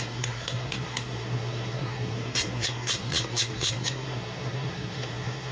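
Small plastic clicks from handling a toy cosmetic-brush set in its plastic stand: a light run of quick, evenly spaced taps, then a louder run of about seven around the middle, roughly four a second, over a steady low hum.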